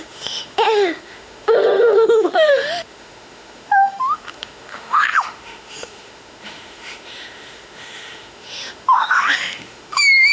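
A two-year-old girl laughing at first, then babbling with short squeaks and rising pitch glides; near the end a high-pitched squeal held for about a second, which sounds like a dolphin.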